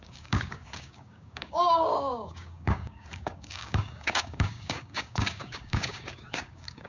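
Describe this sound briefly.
Basketball bouncing on a concrete driveway.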